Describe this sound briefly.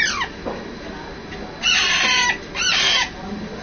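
Young Alexandrine parakeets calling.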